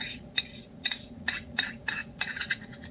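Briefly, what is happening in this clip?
Lynx point cat eating wet pâté cat food from a dish.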